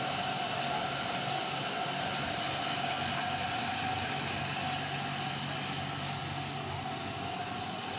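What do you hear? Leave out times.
Steady mechanical drone with a constant mid-pitched whine, unchanging.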